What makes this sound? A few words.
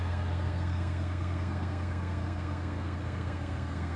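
diesel engine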